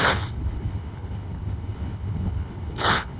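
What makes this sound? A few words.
fabric rustle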